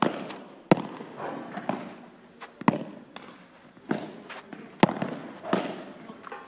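Padel ball being struck back and forth with padel rackets and bouncing during a rally: about eight sharp pops at uneven spacing, roughly one a second, some with a short ringing tail.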